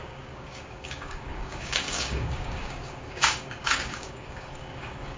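Crisp golgappa (pani puri) shells cracking and crunching, faintly, with a few sharp cracks; the loudest come about three and a half and four seconds in.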